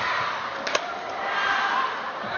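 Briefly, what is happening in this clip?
Badminton rackets striking a shuttlecock in a fast doubles rally.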